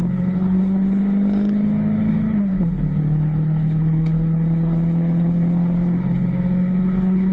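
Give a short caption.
Fiat Punto rally car's engine at speed, heard from inside the stripped, caged cabin.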